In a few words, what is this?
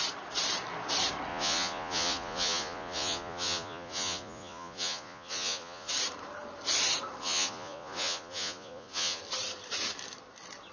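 spray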